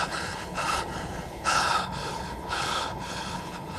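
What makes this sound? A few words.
breathing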